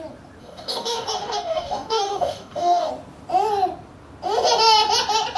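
Infant babbling and laughing: a string of short, high-pitched vocal bursts with brief pauses between them.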